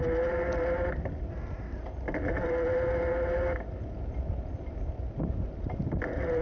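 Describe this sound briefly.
Wind buffeting the microphone and road rumble from a bicycle riding along a paved lane.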